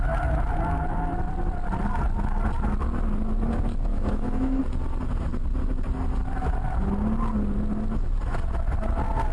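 Car engine heard from inside the cabin during an autocross run, with a heavy low rumble. Its pitch rises and falls several times as the driver accelerates and lifts between the cones.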